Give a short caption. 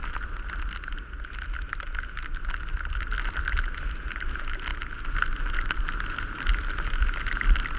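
Wind rushing over the microphone of a skier's camera during a downhill run, a low rumbling buffet with the steady hiss of skis sliding on snow.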